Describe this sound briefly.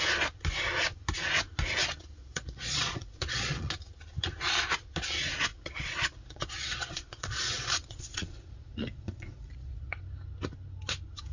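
Paper craft handwork.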